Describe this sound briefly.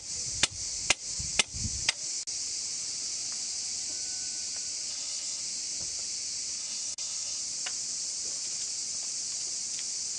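A steady high chorus of insects throughout.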